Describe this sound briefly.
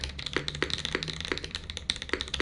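Fast, continuous typing on a Bulwark custom mechanical keyboard with Mode Obscura switches in an aluminium plate, SkiiData keycaps and bottom silicone dampening fitted: a dense stream of keystroke clacks.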